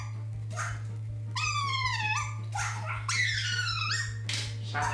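Dog-like whimpering: a run of high, whining cries, each under a second long and sliding downward in pitch, over a steady low hum.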